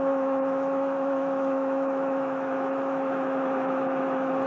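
Sportscaster's long drawn-out shout of "gol", held on one steady pitch without a break, over a stadium crowd cheering a goal.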